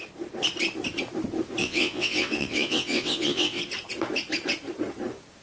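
Oil pastel scrubbed rapidly back and forth on paper: a dense run of quick, scratchy strokes that starts just after the beginning and stops about five seconds in.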